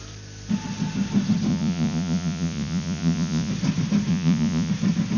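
Steam locomotive approaching on the track: a heavy, low, fluttering rumble that starts suddenly about a second in, after a faint hum.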